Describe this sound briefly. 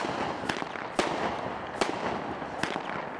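A Dominator Backyard Perfection 24-shot, 200 g firework cake firing its flaming balls and reports.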